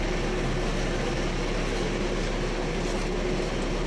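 A large coach idling with its air-conditioning running: a steady, even hum with one constant mid-pitched tone.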